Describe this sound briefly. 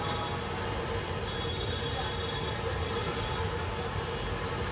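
Steady low rumble with a constant hum, like machinery running in the background.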